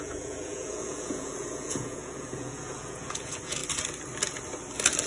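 Steady fan-like machine hum under a pan of water heating on a cooktop, with a faint tick about one and a half seconds in and a few light clicks and rustles near the end.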